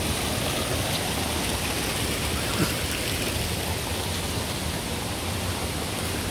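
Steady rush of running water: spring water pouring from a pipe and running over rocks, with a light knock about two and a half seconds in.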